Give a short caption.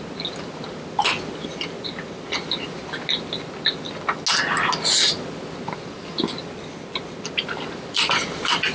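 Close-miked chewing and biting as a person eats: irregular small mouth clicks.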